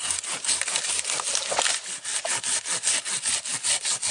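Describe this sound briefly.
Silky Gomboy 300 folding hand saw cutting through a birch trunk.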